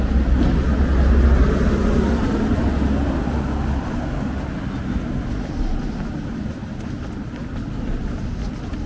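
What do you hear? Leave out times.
Road traffic: a car driving along the street.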